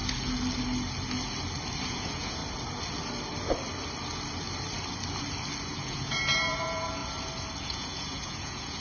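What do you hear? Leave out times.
Chopped onion sizzling steadily in hot oil in a nonstick kadhai as it is sautéed and stirred with a silicone spatula, with two sharp knocks of the spatula on the pan.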